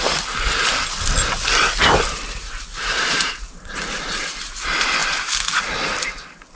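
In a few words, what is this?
footsteps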